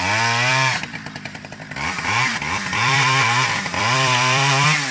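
Gas chainsaw revving up and dropping back in about four bursts while cutting pine limbs.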